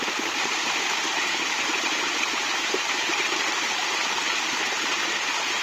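Small stream splashing over rocks into a shallow pool. It makes a steady, even rushing with little plops and gurgles mixed in.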